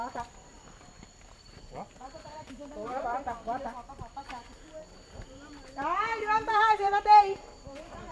Malobbi, Suriname - women from Mailobbi walking to their fields
women from Mailobbi walking to their fields